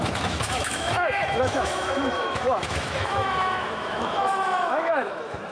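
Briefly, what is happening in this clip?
Sabre fencing action.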